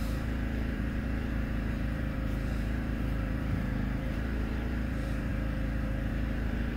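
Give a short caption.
Steady low background hum with a faint steady tone above it, and a few faint, brief rustles.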